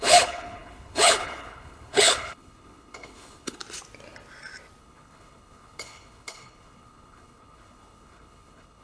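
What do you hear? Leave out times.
Hand snips cutting through leather.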